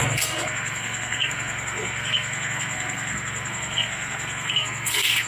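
Stems of curry leaves rustling and snapping as the leaves are stripped off by hand, loudest near the start and near the end, over a steady low hum and a constant high pulsing tone, with a few faint short chirps.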